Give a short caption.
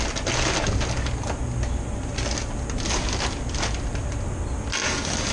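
A plastic bag of shredded coleslaw mix crinkling as it is pulled open and emptied into a metal mixing bowl.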